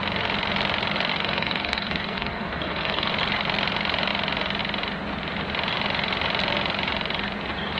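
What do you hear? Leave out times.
Class 121 diesel railcar's underfloor diesel engines idling steadily while the railcar stands.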